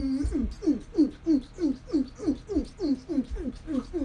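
A woman's voice making a rapid string of short, falling hoots, about three or four a second.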